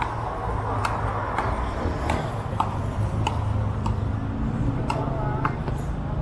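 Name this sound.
clicks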